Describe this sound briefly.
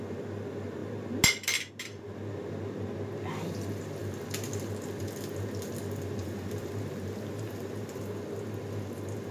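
Slice of bread frying in oil in a small frying pan under a steady hum, which is most likely the kitchen extractor hood.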